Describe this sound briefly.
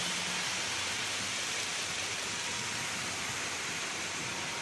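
Model trains running on a layout: a steady, even whir and rush of motors and wheels on the track, with a faint thin whine.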